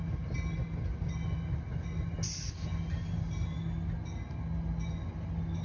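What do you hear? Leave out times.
Train approaching.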